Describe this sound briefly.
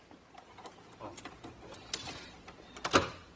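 A few light clicks and key jingles at the ignition.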